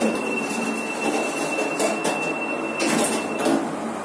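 Express Lift car doors sliding shut: a rolling, rattling run with a thin steady high tone, ending in a few knocks as the doors meet about three seconds in.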